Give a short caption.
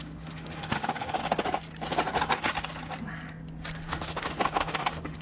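Rolling pizza cutter crunching through a crisp-baked pizza crust on parchment paper. It makes a dense crackle in about six strokes, over a low steady hum.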